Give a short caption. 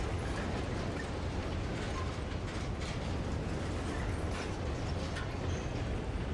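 Freight train of pulp boxcars rolling past: a steady rumble of steel wheels on the rails with scattered clicks.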